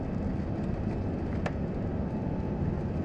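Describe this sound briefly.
Airbus A380 cabin noise during the takeoff roll: a steady, loud rumble of the engines at takeoff power and the wheels running over the runway, heard from inside the cabin.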